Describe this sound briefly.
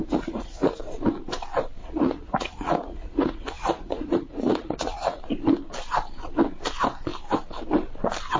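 Close-miked biting and chewing of shaved-ice chunks: a steady run of quick crunches with no pauses.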